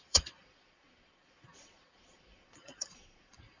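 Computer keyboard keys clicking as text is typed. The sounds are faint and sparse: one sharper click about a third of a second in, then a few quick, faint keystrokes near three seconds.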